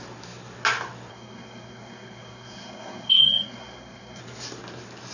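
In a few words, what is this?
spray bottle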